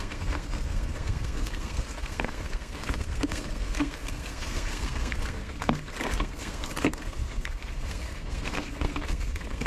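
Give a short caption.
Mountain bike ridden over rough trail through brush: branches brushing and scraping against the bike and rider, with frequent clicks and rattles over a steady low wind rumble on the microphone.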